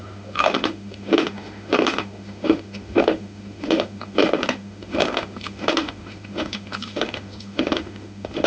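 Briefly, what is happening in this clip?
Slate pencil chips being bitten and chewed close to the microphone.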